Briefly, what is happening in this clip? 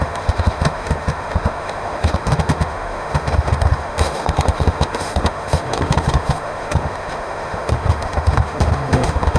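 Computer keyboard typing: irregular bursts of short key clicks over a faint steady hiss.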